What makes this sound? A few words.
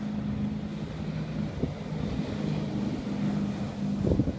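boat engine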